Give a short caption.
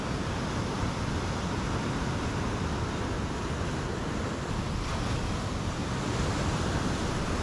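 Surf breaking and washing over a rocky shoreline, a steady rushing wash that swells a little as waves come in. Wind buffets the microphone underneath it.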